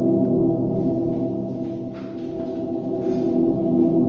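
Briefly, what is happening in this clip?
Soundtrack drone: a steady, loud drone of several held low tones with a gong-like ring.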